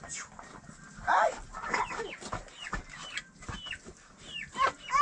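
Chickens clucking, with short high falling peeps repeated throughout and a couple of louder calls about a second in and near the end.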